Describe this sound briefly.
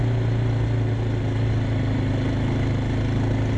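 Yamaha Bear Tracker 250 quad's single-cylinder four-stroke engine running steadily, pulling the quad uphill along a gravel track at an even pace.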